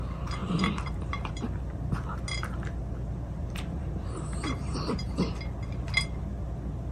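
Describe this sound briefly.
Dog eating from a stainless steel bowl: irregular light clinks of food and muzzle against the metal bowl, some ringing briefly.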